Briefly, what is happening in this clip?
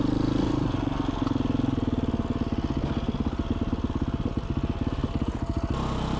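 Single-cylinder four-stroke engine of a 2021 Beta 500 RRS enduro motorcycle running under way on a trail, its pitch rising and falling as the throttle opens and closes.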